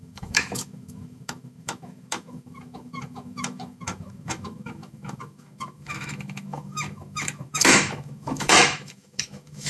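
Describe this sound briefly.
Glue pulling with a mini-lifter dent puller on a car body panel: small clicks and creaks of the tool and glue tab.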